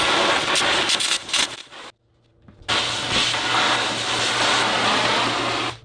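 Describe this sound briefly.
Oxy-fuel torch flame hissing steadily against a steel hammer head clamped in a vise, with some crackling.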